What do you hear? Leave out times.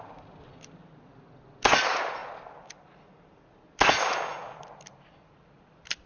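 M1895 Nagant revolver firing 7.62x38mm Nagant surplus rounds.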